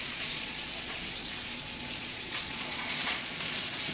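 Sliced sausage sizzling steadily in hot canola oil in a cast iron skillet on medium-high heat, with a couple of light knocks about two and a half seconds in as more pieces are pushed off a cutting board into the pan.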